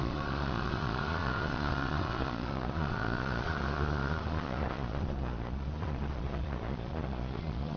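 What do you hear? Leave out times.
Yamaha R15 V3's 155 cc liquid-cooled four-stroke single-cylinder engine pulling hard in third gear, its note climbing gently as the bike accelerates, with wind noise on the microphone.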